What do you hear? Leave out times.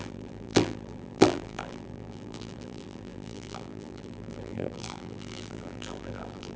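Loose potting mix being scooped and dropped into a small plastic plant pot, with soft rustling and crunching.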